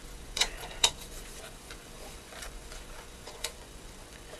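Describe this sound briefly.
Light plastic clicks and taps as propellers are handled and tried on the threaded motor shafts of a DJI Phantom 1 quadcopter.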